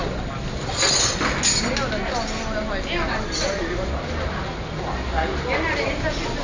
汐止區, New Taipei City - Traditional markets
Xizhi District, New Taipei City, Taiwan